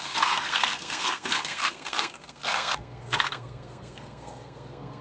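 Rustling and scraping handling noise in irregular bursts for about three and a half seconds, stopping abruptly, after which only a low steady hum remains.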